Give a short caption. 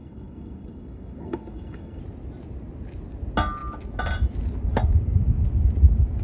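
Metal clinks of a samovar's chimney pipe being handled and set on its top: a light click.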